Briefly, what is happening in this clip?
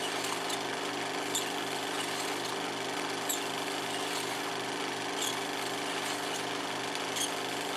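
16mm film projector running: a steady mechanical clatter from its motor and film-pull mechanism.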